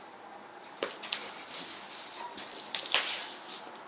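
A Maltese puppy and a second dog tussling over a plush teddy bear: a run of rustles and clicks begins about a second in and is loudest just after three seconds. A short, faint dog whine comes midway.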